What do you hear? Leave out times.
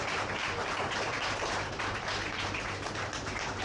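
Audience applauding.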